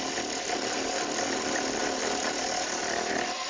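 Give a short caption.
A freshly sharpened turning gouge cutting a spinning bowl blank on a wood lathe, the blank being what the turner believes is carrot wood. The sound is a steady scraping cut over the running lathe, with a few brief breaks, and the fresh edge is cutting cleanly.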